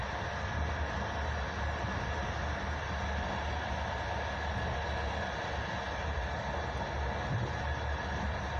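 Steady running noise of a passenger train heard from inside the coach: a low, even rumble of the wheels on the rails with a constant hiss over it, without distinct rail-joint clacks.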